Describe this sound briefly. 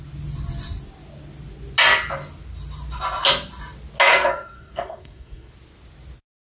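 Cut halves of a metal deodorant can set down on a metal-topped bench: four short, sharp metallic clanks.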